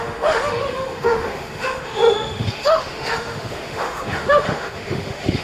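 Saint Bernard dogs making short, repeated yelping barks and whines, one call after another in quick succession.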